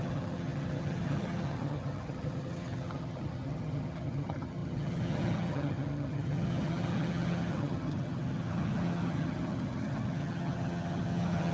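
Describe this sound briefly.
Nissan Titan pickup's 5.6-litre V8 engine working at crawling speed over rock ledges, its note rising and falling with the throttle and growing louder as the truck comes closer.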